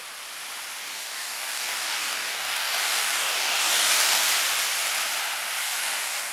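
Small ocean waves breaking and washing up a sandy beach, a hiss that swells to a peak about three and a half seconds in and then fades.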